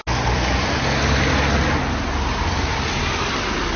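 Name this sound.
vehicle engine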